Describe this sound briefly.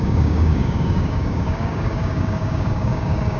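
Motorcycle engine accelerating through the gears.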